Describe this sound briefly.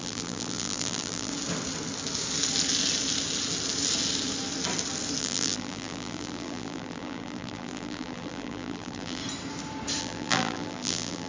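Wagyu steak sizzling on a hot steel teppanyaki griddle.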